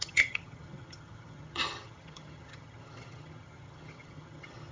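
A table knife tapping an egg shell: a few quick sharp clicks, then a brief crunch about two seconds in as the shell is cracked open.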